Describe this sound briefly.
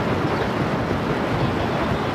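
A loud, steady rushing noise with no pitch, starting abruptly and holding evenly throughout.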